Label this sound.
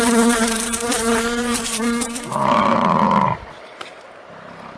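housefly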